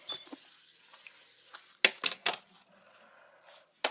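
A metal fidget spinner dropped, clattering in a quick run of sharp clicks about halfway through, with one more click near the end.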